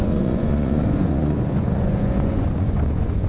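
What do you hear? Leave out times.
Aprilia Tuareg 660's parallel-twin engine running under way, its revs repeatedly rising and falling, with wind rushing over the microphone.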